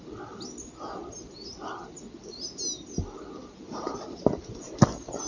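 Small birds chirping faintly in quick, high notes over a quiet outdoor background; about four seconds in, a hiker's footsteps start as a run of sharp steps.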